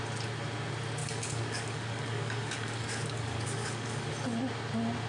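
A kitchen knife sawing through a cooked chicken wing, its blade clicking and scraping now and then against a ceramic bowl, over a steady low hum.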